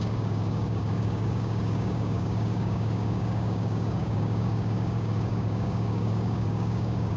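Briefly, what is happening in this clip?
Pro Mod drag car's V8 engine heard from inside the cockpit, idling loudly and steadily.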